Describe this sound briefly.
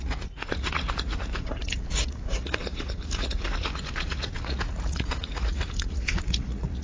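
Close-miked eating: chewing and wet mouth clicks as noodles and steamed momo dumplings are eaten, over a low steady hum.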